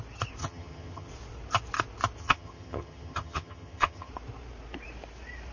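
Kitchen knife chopping garlic cloves on a cutting board: faint, irregular sharp taps of the blade hitting the board, some coming in quick clusters of three or four.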